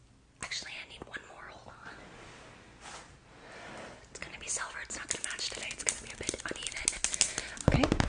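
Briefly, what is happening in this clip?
Long claw-shaped nail covers scratching and tapping very fast close to the microphone.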